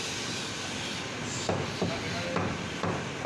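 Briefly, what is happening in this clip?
Butcher's cleaver chopping mutton on a wooden tree-trunk block.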